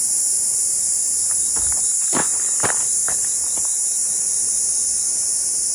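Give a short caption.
Steady high-pitched insect chorus from the forest, with a few footsteps on a gravel track.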